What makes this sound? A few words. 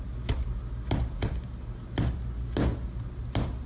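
plastic cup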